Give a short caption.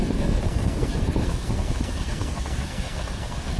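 CRH high-speed electric multiple unit passing at low speed: a steady rumble of wheels on the rails.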